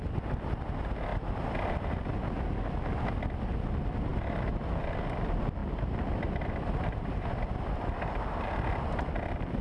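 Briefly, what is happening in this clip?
Loud rushing wind on the microphone of an ultralight trike gliding with its engine stopped; no engine is running. A faint steady whistle sits in the rush for much of the time.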